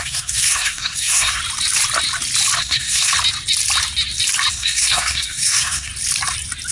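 Hands scooping damp sand out of a hole and flinging it aside, a gritty scrape and spatter about twice a second.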